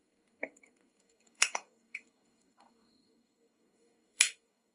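Plastic back cover of a Panasonic P95 phone being pressed onto the body, its clips snapping into place in a series of sharp clicks. The loudest are a double click about a second in and a single click about four seconds in.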